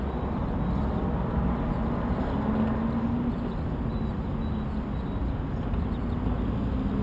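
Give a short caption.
Steady hum of city street traffic heard from high above.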